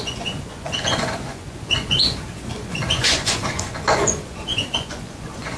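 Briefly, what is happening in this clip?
A small finch pecking and nibbling at food in a glass bowl: irregular clicks and taps of its beak on the glass and the food, with short high chirps now and then.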